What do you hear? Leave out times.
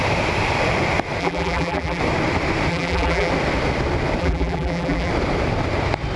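Skydiving freefall wind rushing over a helmet camera's microphone.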